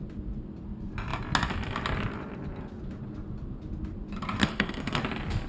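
Small toy bowling pins and kit parts clattering and knocking on a tabletop, in two bursts of rapid clicks and taps.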